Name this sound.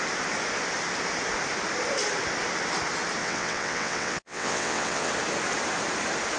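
rain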